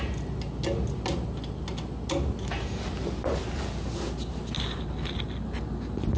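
Scattered clicks and knocks of hands handling parts and the propped-up camera, the sharpest about three seconds in and a low thump near the end, over a steady low hum.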